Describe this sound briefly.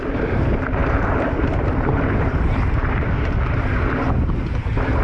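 Mountain bike riding fast down a dirt trail: steady wind rushing over the microphone mixed with the rumble of knobby tyres rolling on hardpacked dirt.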